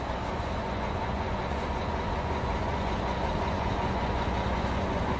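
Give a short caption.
A motor vehicle's engine running steadily, a continuous low drone that holds an even level.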